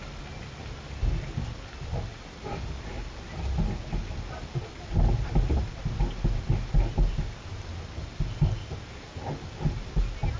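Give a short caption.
Distant shouting voices across an open field.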